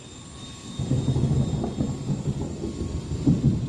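Small electric RC helicopter (WLtoys V913) in flight, a faint steady motor whine from it under a louder low rumble that picks up about a second in.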